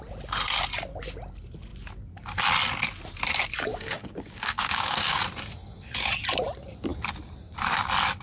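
Plastic toy car transporter and die-cast toy cars being handled: a series of short scraping and rattling bursts, about six of them, as cars are pushed along and off the plastic ramp.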